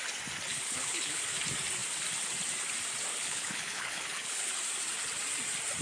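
Water splashing steadily from a small cascade into a pond. A high hiss rides over it, cutting out and back in a couple of times.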